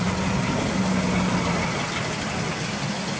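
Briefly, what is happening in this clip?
Toyota Estima Lucida minivan's engine idling steadily.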